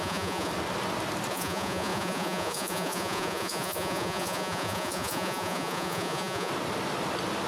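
Wire whisk beating softened butter in a glass bowl, its wires clicking lightly against the glass about ten times in a cluster around two and a half to four and a half seconds in, over a steady hiss.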